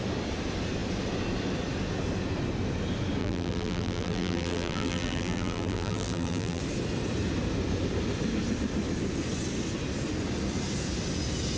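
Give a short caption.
Double-stack intermodal container train of well cars passing close by: a steady rumble of steel wheels on the rails.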